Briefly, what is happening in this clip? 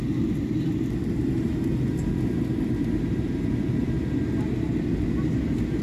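Steady cabin noise inside a Boeing 737 airliner in flight: the low, even rush of engines and airflow heard through the fuselage, with a faint high steady whine on top.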